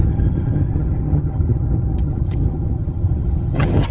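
Steady low rumble of city street traffic, with vehicle engines running.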